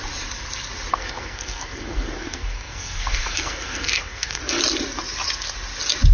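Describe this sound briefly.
Chinchilla nibbling a small dry treat, faint sharp crunching clicks.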